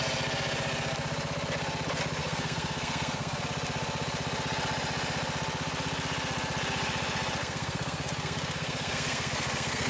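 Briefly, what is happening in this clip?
Riding lawn tractor engine running steadily under load, pulling a trailer of logs.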